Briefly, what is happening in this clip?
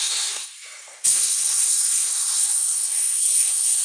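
Handheld electric marble cutter with a diamond blade cutting a granite countertop.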